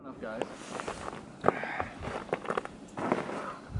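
Footsteps, several sharp steps, with brief scattered bits of speech in between.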